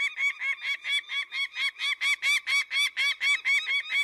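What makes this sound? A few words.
falcon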